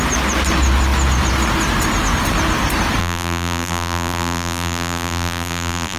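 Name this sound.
bird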